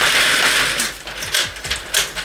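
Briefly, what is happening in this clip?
Window blinds being closed.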